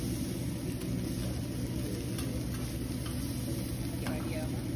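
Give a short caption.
Fried rice sizzling on a steel hibachi griddle while a metal spatula scrapes and turns it, with occasional light ticks of the spatula on the plate.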